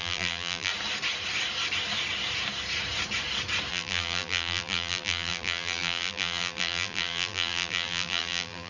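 A small metal flange is ground on the slack 400-grit belt of a running 2x72-inch belt grinder to round over its edge. The grinding hiss pulses quickly through the second half and stops about eight seconds in, leaving the grinder's motor and belt running steadily.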